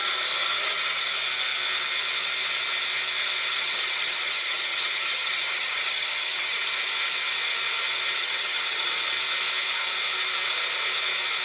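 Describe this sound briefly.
Mini-lathe starting up.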